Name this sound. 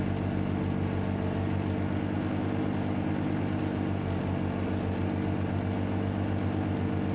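ice resurfacer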